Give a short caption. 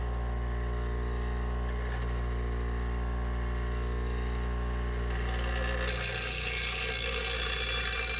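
Bench grinder motor humming steadily while a steel mower blade is pressed against the spinning wheel to sharpen its dull edge, a harsh grinding rasp with each pass.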